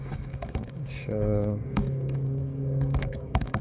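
Typing on a computer keyboard: a run of key clicks with two sharper, louder keystrokes, one about two seconds in and one near the end.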